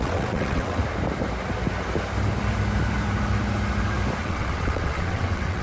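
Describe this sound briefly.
Vehicle driving along a road: a steady low engine and road rumble.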